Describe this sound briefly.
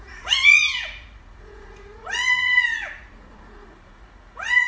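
Kitten meowing repeatedly.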